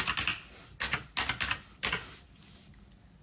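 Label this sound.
calculator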